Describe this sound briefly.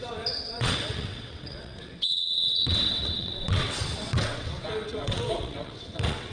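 Basketball bouncing on a hardwood court floor, a run of sharp knocks, with two brief high sneaker squeaks and players' voices in between.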